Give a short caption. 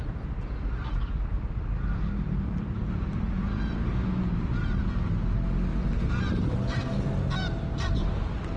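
Outdoor street ambience: a steady low rumble of traffic and wind on the microphone.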